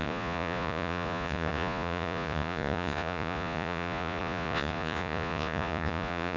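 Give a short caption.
Handling noise from a phone camera being held and moved about: a scatter of sharp clicks and light knocks at irregular intervals over a steady low hiss.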